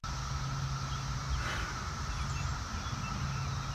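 Outdoor background ambience: a steady low rumble with a faint hum, and a few faint bird chirps.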